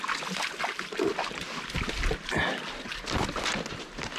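Footsteps through thick swamp undergrowth: irregular snapping twigs and crackling, brushing branches.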